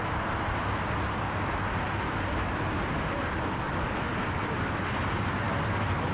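Boeing 747-8F's four GEnx-2B turbofan engines on final approach: a steady rushing jet noise with a low hum beneath it.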